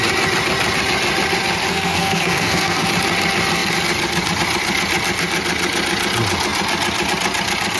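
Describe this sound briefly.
Electric ice-shaving machine for raspados running steadily with a fast whirring flutter.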